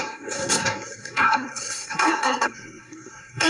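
Steel serving scoop knocking against the side of a large metal biryani pot (degh) as rice is scooped out: about six sharp metallic clinks with a short ring after each.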